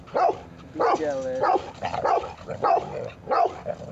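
A dog barking repeatedly in play, about seven sharp barks at roughly even spacing, with one drawn-out whining note after the bark about a second in.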